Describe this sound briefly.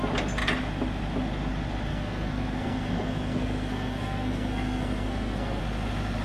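Volvo ECR88D compact excavator's Volvo D2.6H diesel engine running with the hydraulics working the boom, arm and bucket.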